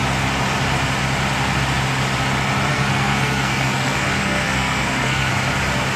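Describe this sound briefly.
Engine of a bangka, a Filipino outrigger boat, running at a steady drone while underway, with the rush of water along the hull and outrigger.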